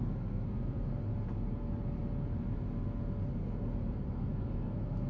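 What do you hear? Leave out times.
Airbus A350-900's Rolls-Royce Trent XWB engines heard from inside the cabin in flight.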